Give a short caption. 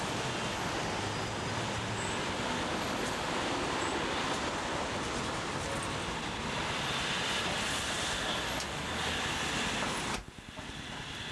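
Steady city street traffic noise, a continuous wash of passing vehicles.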